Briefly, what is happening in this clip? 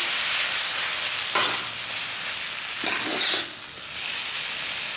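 Stir-fried rice noodles with bean sprouts sizzling on a hot flat-top teppanyaki griddle, tossed with two metal spatulas that scrape and clink on the steel plate several times.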